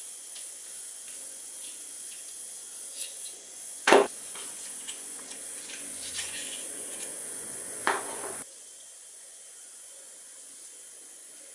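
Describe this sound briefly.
Small metal clicks and taps as the parts of an old hand oiler's pump, plunger, spring and cap, are handled and fitted together.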